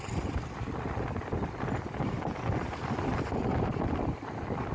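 Wind blowing over the microphone in uneven gusts.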